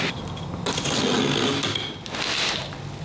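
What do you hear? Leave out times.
A knife cutting through the plastic wrap and tape on top of a cardboard shipping box, with irregular scraping and crinkling.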